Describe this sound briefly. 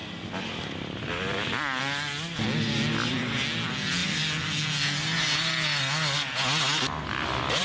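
Husqvarna TC300 300cc two-stroke motocross bike ridden hard, its engine revving up and falling back again and again as the throttle opens and closes.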